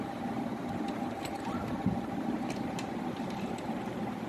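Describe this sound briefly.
A steady machine hum with a constant tone running through it.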